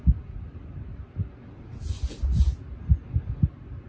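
Epoxy resin being poured from a plastic gallon jug into plastic measuring cups: the pour itself is near-silent. It gives a scattered series of soft, low thumps as the jug and cups are handled on the table, with two brief hisses about two seconds in.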